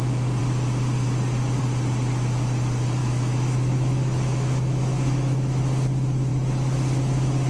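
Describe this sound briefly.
A car cruising at a steady highway speed, heard from inside the cabin: a steady, loud, low engine drone with road and tyre noise.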